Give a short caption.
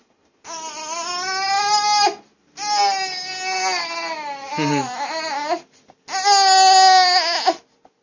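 Young child crying: a series of about five long, high-pitched wails with short breaks for breath between them.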